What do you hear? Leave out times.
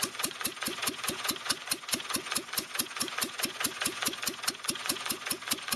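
1931 Conord F2 petrol stationary engine running steadily with an even beat, belt-driving a 1937 DC generator. It is turning at a lowered speed, set by a smaller pulley on the dynamo.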